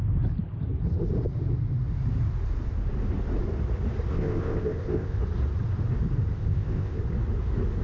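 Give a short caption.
Steady wind rumble on the microphone mixed with the rush of breaking surf and whitewater around a surfboard as it rides a wave.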